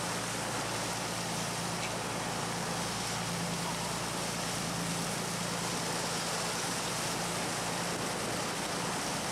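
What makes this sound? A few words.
gull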